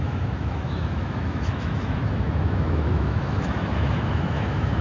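Steady city street traffic noise, a low even rumble of passing vehicles, with a few faint clicks.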